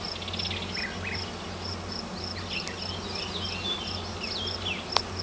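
Honeybees on an open hive frame, a steady low hum of the colony. High chirps sound over it, and there is a single sharp click about four and a half seconds in.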